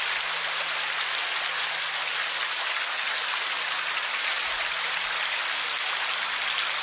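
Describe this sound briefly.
Small forest stream spilling over rocks into a pool: steady rushing, splashing water.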